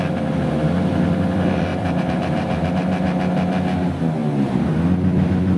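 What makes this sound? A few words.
scooter engine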